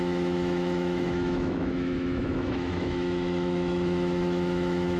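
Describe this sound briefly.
Bajaj Pulsar 220F's single-cylinder engine pulling hard in first gear during a drag launch.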